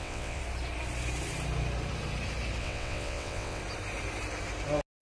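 A motor running steadily with a low hum and some hiss, cutting off suddenly about four and a half seconds in.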